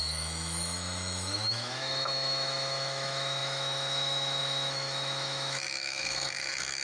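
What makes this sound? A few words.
tool post grinder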